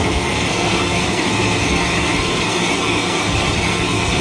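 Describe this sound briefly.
Large band sawmill running steadily: a constant mechanical drone of the saw's drive and blade, with a steady hiss on top and no break or change in level.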